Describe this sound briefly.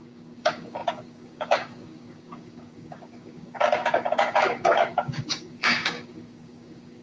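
Fingers clicking and tapping on an RC truck's body: a few scattered clicks.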